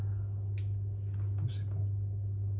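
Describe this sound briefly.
A steady low hum with a few light clicks.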